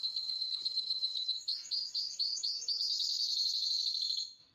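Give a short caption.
Domestic canary singing.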